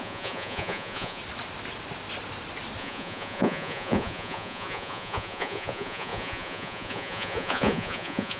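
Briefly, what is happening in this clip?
Soft, irregular clicks and rustles of two-week-old Lhasa Apso puppies crawling and scrabbling on fleece bedding.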